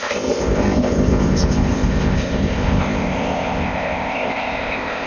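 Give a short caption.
Double-headed steam-hauled passenger train passing close at speed.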